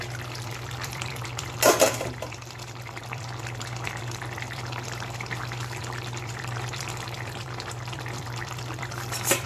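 Curry gravy boiling in a pan, a steady bubbling and crackling, with a brief louder clatter about one and a half seconds in and a small knock near the end.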